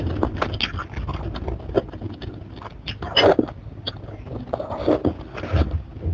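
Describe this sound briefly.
Close-miked chewing and biting of soto ayam chicken pieces (feet and head) eaten by hand: wet chewing broken by irregular sharp crunches.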